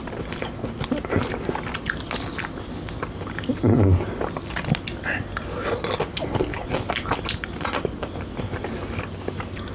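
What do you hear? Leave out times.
Close-miked chewing of a broken-off piece of frozen Amul pista kulfi ice cream: irregular sharp clicks of biting and chewing, with wet mouth sounds.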